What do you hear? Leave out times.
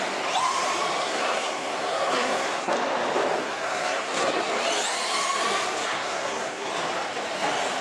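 Electric radio-controlled cars, among them a Traxxas Slash 4x4 short-course truck, running on an indoor track: their motors whine, the pitch rising and falling again and again with the throttle, over a steady noisy background.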